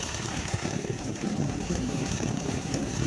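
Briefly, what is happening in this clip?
Kohler generator's engine running steadily with an even drone.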